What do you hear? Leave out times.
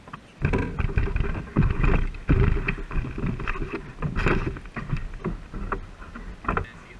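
Racing canoe being paddled: irregular splashing paddle strokes and water washing along the hull.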